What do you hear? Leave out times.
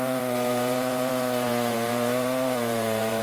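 McCulloch Pro Mac 655 two-stroke chainsaw running at high revs under load, ripping a cedar log lengthwise in a chainsaw mill. The engine note holds fairly steady with small wavers.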